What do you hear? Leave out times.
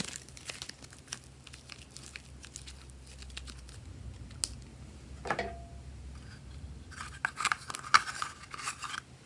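Crinkling of clear plastic wrapping and soft tearing as soft clay is peeled from its packaging and pulled apart by hand.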